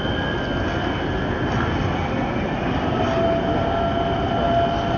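Steady background noise of a container-port waterfront, with a thin high tone held throughout and a fainter held tone coming in about three seconds in.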